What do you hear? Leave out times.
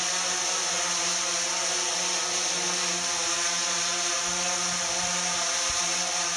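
DJI Phantom 3 Professional quadcopter hovering, its four motors and propellers giving a steady buzz with a high whine over it.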